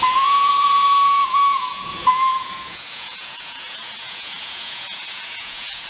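Steam locomotive whistle sounding two blasts, a long one of about a second and a half and then a short one, over the hiss of escaping steam. The hiss is loud during the whistle and then settles to a steady, quieter hiss.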